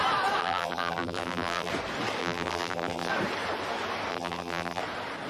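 Pool water splashing and churning as a man swims through it, a steady rush of splashing noise.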